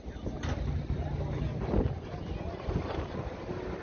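Wind buffeting the microphone as a low rumble, over a murmur of people talking, with a brief louder bump about two seconds in.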